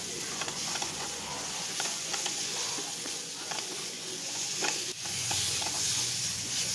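Ground green masala paste sizzling in hot oil in a pan while a wooden spatula stirs and scrapes it, with scattered light clicks of the spatula against the pan. The paste is being fried until the oil separates so it loses its raw taste.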